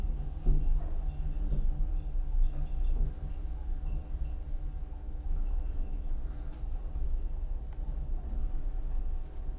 a drive with the elevator of the mouson tower
soundmap d - social ambiences and topographic field recordings